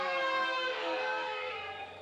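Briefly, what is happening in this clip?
Birds chirping and singing softly.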